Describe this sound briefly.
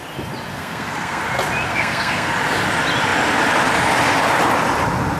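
A vehicle passing on the street.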